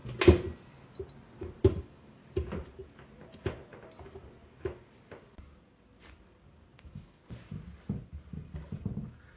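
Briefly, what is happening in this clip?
A few sharp knocks of bowl and utensil handling.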